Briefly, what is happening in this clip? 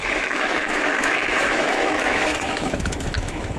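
Mountain bike rolling along a dirt and gravel forest road: tyres crunching over the ground, with many scattered clicks and rattles from the bike.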